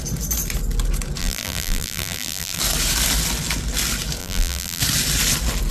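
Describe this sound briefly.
Packaging being unwrapped by hand: rustling and crinkling of wrapping.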